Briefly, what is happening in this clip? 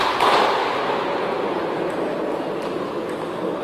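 Table tennis ball clicking off the paddles and the table.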